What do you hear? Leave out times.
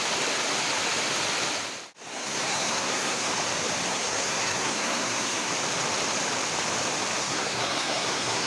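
Small forest stream rushing and splashing over rocks in little cascades.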